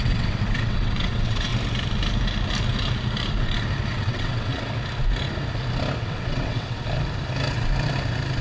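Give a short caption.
ATV engine idling steadily, with a few scattered clicks and knocks.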